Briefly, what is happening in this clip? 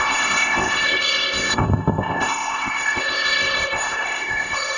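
Several fire engines' sirens sounding together.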